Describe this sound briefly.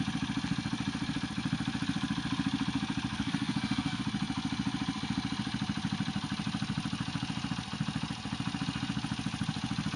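Honda Gorilla Z50J's CD90-based single-cylinder four-stroke engine, bored up to 105cc, idling steadily.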